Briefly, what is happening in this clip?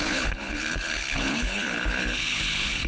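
Husqvarna TC250R motocross bike engine revving up and falling back again and again at race pace, heard from on the bike, with heavy wind buffeting on the microphone.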